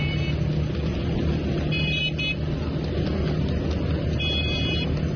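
Motorcycle engines running steadily alongside, with vehicle horns beeping: once at the start, twice in quick succession about one and a half seconds in, and once more near the end.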